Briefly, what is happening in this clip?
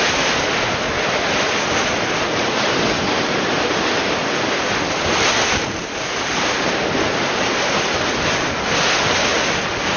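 Strong wind and choppy sea rushing past a small racing sailboat beating upwind in about 15–16 m/s of wind, with waves washing along the hull and wind buffeting the microphone.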